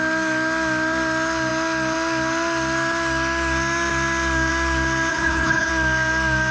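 A dual-action (DA) sander running steadily with a whine as its pad sands the paint down along the edge of a car body panel.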